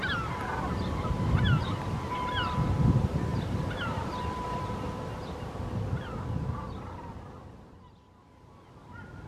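Birds calling: many short, falling calls repeating irregularly and overlapping, over a low rumbling noise. The calls and the rumble fade away near the end.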